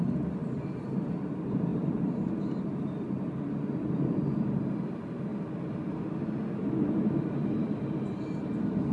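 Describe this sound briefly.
Renault ZOE electric car driving, heard from inside the cabin.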